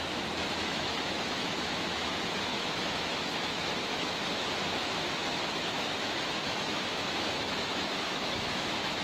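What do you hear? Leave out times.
Heavy rain falling steadily in a dense, even hiss, a tropical downpour pouring onto tiled roofs, balconies and the street below.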